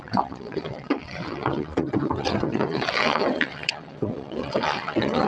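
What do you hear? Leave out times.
Water slapping and sloshing against a small boat's hull and the pier pilings it is tied against, coming in irregular swells with a few short knocks and wind on the microphone.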